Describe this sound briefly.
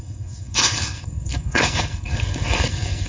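Handling of a plastic blister pack holding a new brush-cutter saw blade.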